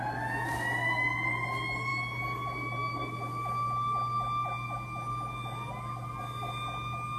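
A fire engine's Federal Q mechanical siren winding up, its wail rising in pitch over about two seconds and then holding steady and high. A faster pulsing lower sound runs underneath for a few seconds mid-way. The sound is played back through laptop speakers.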